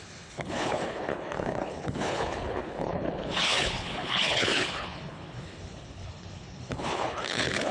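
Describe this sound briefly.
Bottle rockets firing one after another: short hissing whooshes as they fly, with sharp cracks from their reports at irregular intervals, about eight over the stretch.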